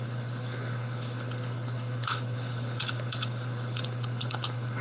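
Computer keyboard being typed on: one sharp keystroke a little over one and a half seconds in, then a few scattered quick taps, over a steady low hum.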